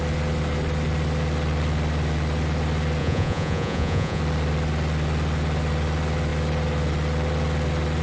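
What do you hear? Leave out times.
Case IH 845 tractor's diesel engine running loud and steady at a constant speed, a low drone with no change in pitch.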